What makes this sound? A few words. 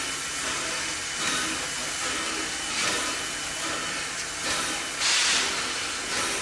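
steam locomotive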